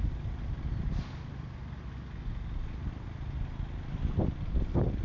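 Steady low outdoor rumble, like wind on the microphone mixed with distant traffic, with two short sharp sounds near the end. No running water: the fountain is dry.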